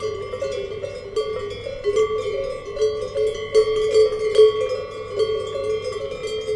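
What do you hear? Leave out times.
Cowbells on grazing cows clanking continuously and irregularly, several bells ringing over one another with many uneven strikes.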